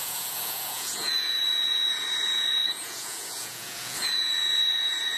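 Vacuum brake bleeder drawing on the caliper's bleeder screw, a steady hiss. Twice it grows louder with a high steady whine for about a second and a half, the first time about half a second in and again near the end.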